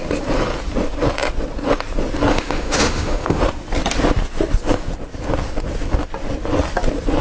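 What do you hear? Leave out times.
Freezer frost being bitten and chewed up close: a dense, continuous run of crisp crunches and crackles.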